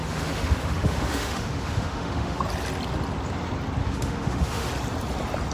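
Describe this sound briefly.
Wind on the microphone and river water lapping around a man wading, with several brief rushing swells.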